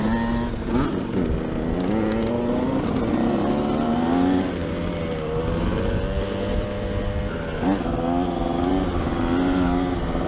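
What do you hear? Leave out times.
2006 KTM 105 SX two-stroke single-cylinder engine being ridden hard, revving up and dropping back again and again as it goes through the gears.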